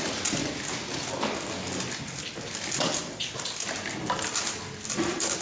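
Scattered sharp plastic clicks from a speedcube being handled and turned, with a cluster of quicker clicks near the end.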